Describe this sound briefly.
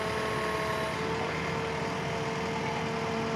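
JCB 3DX backhoe loader's diesel engine running at a steady speed.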